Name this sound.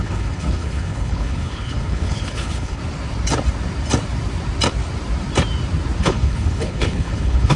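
digging tool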